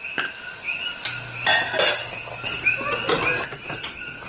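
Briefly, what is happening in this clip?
A spatula clinking, knocking and scraping against a plate and a deep frying pan as chopped onion is scraped into the pan and stirred through the vegetables.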